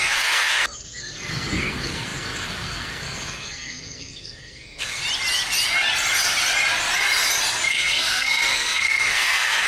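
Forest ambience: many birds chirping and calling over a steady background hiss. It drops abruptly to a quieter, sparser stretch about half a second in and comes back to full strength about four and a half seconds in.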